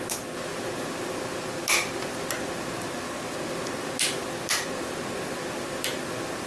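Sharp, irregular metallic clicks, about seven of them, from a pick and tension wrench working the pins inside a BKS PZ 88 pin-tumbler euro cylinder; the loudest, about one and a half seconds in, rings briefly.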